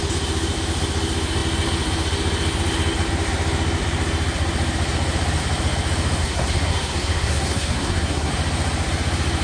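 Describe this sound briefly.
Large sawmill band saw running steadily with a deep hum, its blade ripping lengthwise through a mango wood plank as the plank is fed by hand.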